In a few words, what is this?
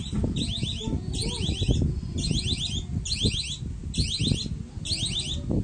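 whistle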